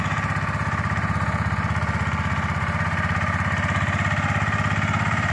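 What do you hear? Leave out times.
Small Tuff Built garden tractor's engine running steadily as it is driven around.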